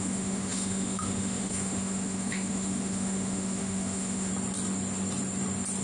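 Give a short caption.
Close eating sounds of fried chicken lollipops eaten by hand: scattered short clicks and smacks of chewing and fingers picking at the meat, about a dozen in all, over a steady low hum with a thin high whine.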